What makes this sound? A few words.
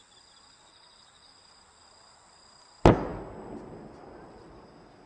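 firework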